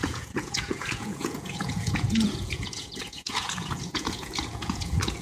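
Footsteps of several runners passing on a brick path: irregular shoe strikes, one after another.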